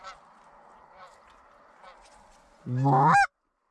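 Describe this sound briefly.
A distant flock of Canada geese honking, many overlapping calls that slowly grow louder.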